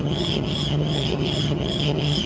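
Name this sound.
bird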